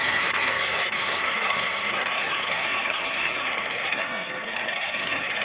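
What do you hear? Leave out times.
Electric drill motor driving a homemade mini wood lathe, with its speed set by a light-dimmer controller. After a faint steady hum and a click.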